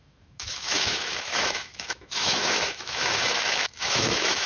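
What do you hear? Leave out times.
Plastic cling wrap crinkling and rustling as it is pulled and pressed around a sandwich, with a few sharper crackles.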